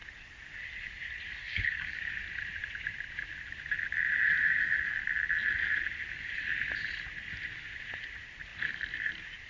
Alausai, Lithuania, reeds underwater
Hydrophone unwater between the reeds